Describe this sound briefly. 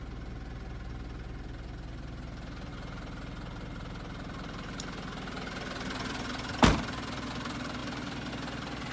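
Mitsubishi Canter 4D35 four-cylinder diesel engine idling steadily.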